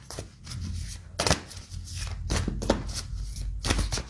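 A deck of cards shuffled by hand, the cards slapping together in a run of quick, irregular snaps.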